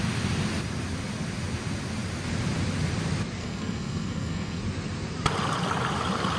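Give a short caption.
Breaded chicken pieces sizzling on a wire mesh grill over charcoal, a steady crackling hiss.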